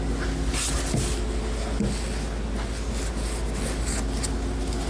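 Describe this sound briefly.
Scattered clicks and knocks of a cordless tool and metal fasteners against the engine's intake manifold, over a steady low hum.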